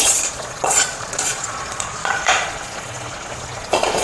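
A spoon stirring hot tempering into a tamarind gravy in a kadai, knocking sharply against the pan a few times, the loudest knock about two and a half seconds in, over a faint sizzle.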